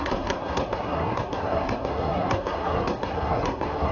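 Pistol shots from a .22 LR handgun fired in quick succession in an indoor range, about ten shots, close together at first and then slowing to roughly two a second, each trailed by the range's echo.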